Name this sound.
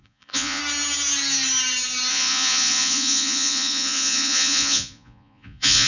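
power tool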